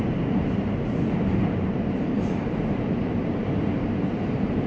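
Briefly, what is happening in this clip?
Steady rumble and wheel-on-rail noise of a New York City Subway R160A car running at speed, heard from inside the car.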